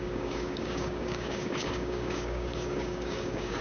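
Spatula stirring and scraping a thick, cooking condensed-milk mixture in a pan, in short repeated strokes, with one sharper click about two seconds in. The mixture is being cooked down until it starts to come away from the pan. A steady faint hum runs underneath.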